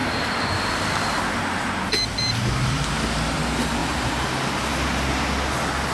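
A car driving past on a street, its engine and tyres a steady low rumble that swells in the middle. Just after two seconds in there is a click and two short high beeps.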